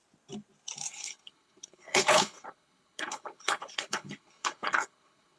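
Sheets of card being handled and slid about on a craft mat: short rustles and scrapes of paper, the loudest about two seconds in, then a quick run of short strokes.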